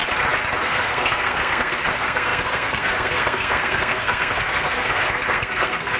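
Audience applauding: steady, dense clapping that cuts off abruptly near the end.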